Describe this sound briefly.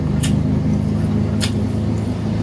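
Eating sounds: chewing and handling crisp fried takeout food.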